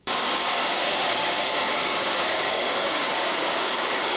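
Handheld hair dryer blowing steadily while drying hair: a loud, even rush of air that cuts in suddenly just after the start.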